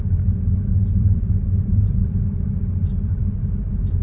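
Porsche 930's air-cooled flat-six engine idling steadily at about 1000 rpm while still warming up from a cold start, heard from inside the cabin as a low, even rumble.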